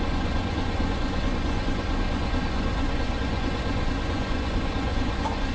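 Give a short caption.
Diesel engine of a Hino RC monocoque bus running steadily.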